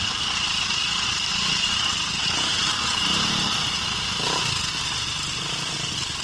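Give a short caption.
Off-road vehicle engine running.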